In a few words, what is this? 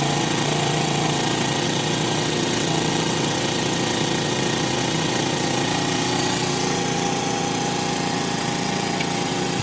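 scooter engine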